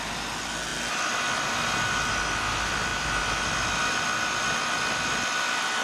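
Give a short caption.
Goodman air-conditioning condenser running steadily, its compressor and condenser fan under way while R-22 refrigerant is charged into the system as vapor.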